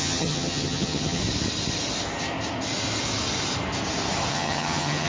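New York City Subway R32 train: a loud hiss of compressed air starts suddenly, over a low rumble with scattered clanks that grows gradually louder as the train begins to move.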